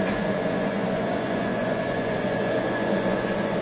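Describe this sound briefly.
Steady hum of bakery machinery with a few held whining tones.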